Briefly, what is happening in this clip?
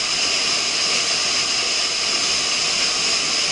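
Waterfall pouring down a rock face and splashing close by: a steady, unbroken hiss of falling water.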